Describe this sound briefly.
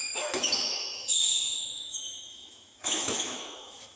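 Basketball bouncing on a gym court during a game, a string of separate knocks that echo around the hall, mixed with short high squeaks of sneakers on the floor.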